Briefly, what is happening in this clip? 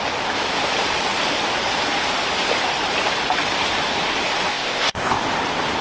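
Steady rushing of water flowing from a spring-fed stream, with a few faint ticks.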